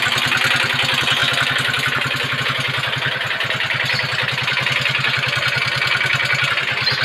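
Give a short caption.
Yamaha Mio scooter's small single-cylinder engine idling steadily with a fast, harsh ticking clatter. This is the 'ngelitik' knock that the mechanic suspects comes from a worn cylinder block and piston.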